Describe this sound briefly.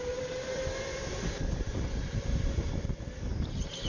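Electric go-kart running at speed, heard on board: a motor whine that drifts up and down with speed over a heavy low rumble.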